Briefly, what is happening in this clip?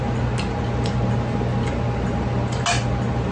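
Eating by hand from a ceramic plate: a few faint ticks and light clicks.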